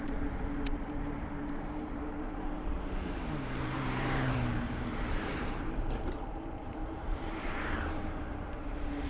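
Road traffic passing close by: several cars and a van go by one after another, each a swell of tyre and engine noise that rises and fades, over a steady low rumble of wind on the microphone of a moving bike.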